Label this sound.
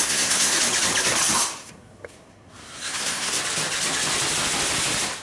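ornithopter motor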